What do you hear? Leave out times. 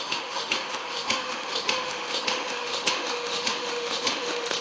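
Quarter-scale replica of a 1912 Red Wing hit-and-miss gasoline engine running just after starting: a rapid, even stream of light mechanical clicks over a steady hum.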